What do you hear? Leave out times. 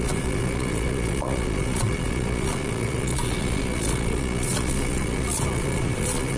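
Cleaver chopping dried shrimp on a wooden cutting board.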